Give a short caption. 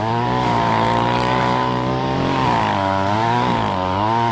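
Gas-powered string trimmer being pull-started.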